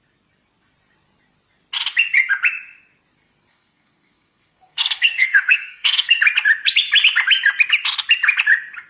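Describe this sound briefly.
Caged bulbul singing in three bursts of rapid, chattering notes: two short phrases.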